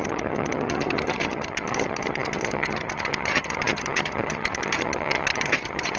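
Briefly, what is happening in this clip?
Steady rush of wind on the microphone together with a road racing bicycle's tyres and drivetrain running at speed.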